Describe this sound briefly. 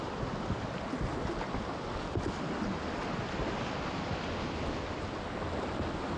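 Whitewater river rapids rushing steadily.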